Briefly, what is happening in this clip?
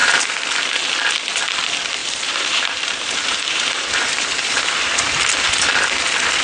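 Bicycle tyres rolling over a gravel trail, giving a steady crackling hiss with scattered small clicks and rattles.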